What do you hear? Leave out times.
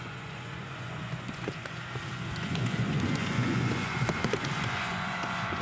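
Subaru DL wagon's EA82 flat-four engine revving up and down as the car spins donuts in the snow, with the noise of the wheels churning through snow. The revs climb and fall several times.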